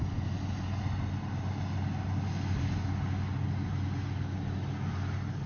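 Kubota rice combine harvester's diesel engine running steadily under load as it cuts ripe rice: a constant, even drone.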